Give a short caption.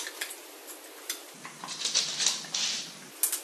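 Dog chewing dry kibble.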